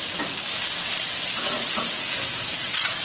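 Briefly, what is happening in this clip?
Carne asada steak strips sizzling on a gas grill's grates, with sliced peppers and onions frying in a cast iron skillet beside them.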